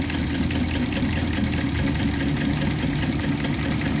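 Juki industrial sewing machine running and stitching leather around a cap bill: a steady motor hum under a rapid, even rhythm of needle strokes.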